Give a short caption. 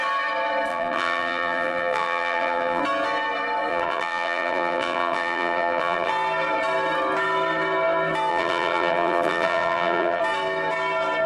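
Several bronze church bells swinging and ringing together in a peal, heard up close in the belfry, their strokes overlapping continuously.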